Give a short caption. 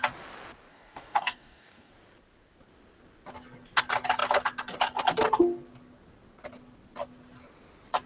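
Computer keyboard typing in short bursts of clicks.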